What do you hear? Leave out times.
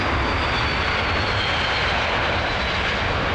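Aer Lingus Airbus A330-300's twin turbofan engines running loud and steady as the airliner rolls along the runway.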